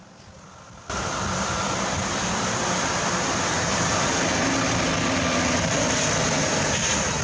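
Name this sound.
road traffic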